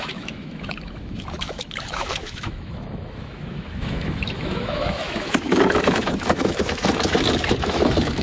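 Wind buffeting the microphone and sea water slapping against a plastic fishing kayak, with scattered knocks and rattles as a freshly caught trevally is handled and lies on the kayak's deck; the knocking grows louder and busier in the second half.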